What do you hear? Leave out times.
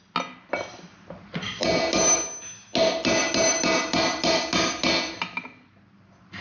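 Hammer blows on a long metal drift, knocking the old OEM wheel bearing out of a BMW S1000RR's rear wheel hub.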